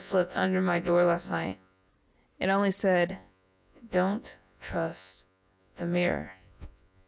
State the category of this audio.
Speech > Solo speech